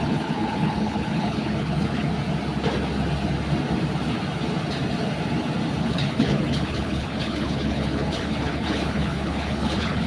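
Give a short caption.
JCB crawler excavator's diesel engine running steadily under load as it digs and swings, with scattered knocks and scrapes from the bucket working sand.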